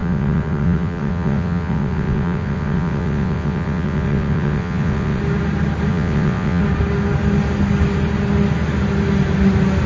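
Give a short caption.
Self-propelled forage harvester chopping maize, with a Massey Ferguson tractor hauling a silage trailer alongside. Their engines and the chopping make a steady drone that grows steadily louder as the machines come closer.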